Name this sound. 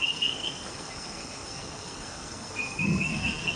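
bird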